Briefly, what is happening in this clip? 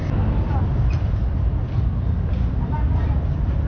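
Busy street noise of traffic and motorbikes, with people talking.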